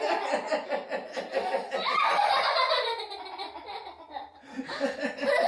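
Laughter in quick, rhythmic bursts, easing off in the middle and starting up again near the end.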